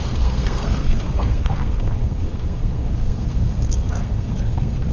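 Wind buffeting the microphone with water lapping against a fishing kayak's hull, and faint scattered clicks from a fishing reel being worked while fighting a fish.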